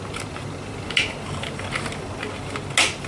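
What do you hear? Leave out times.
Scattered light clicks and taps of plastic wiring connectors and cable being handled inside a motorcycle headlight shell.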